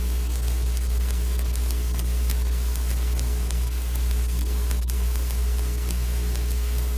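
Steady low electrical hum with a buzz of evenly spaced overtones, under a hiss of static with faint scattered clicks.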